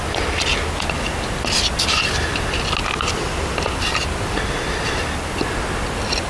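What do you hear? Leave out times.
Knife blade carving a notch into a wooden friction-fire hearth board: scattered short scrapes and sharp clicks as the blade cuts into the wood.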